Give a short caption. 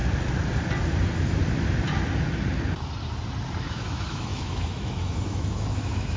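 Road traffic noise: a steady rumble of engines and tyres.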